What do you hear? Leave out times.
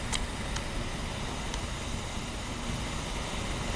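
Torrential rain pouring down in a steady, even hiss.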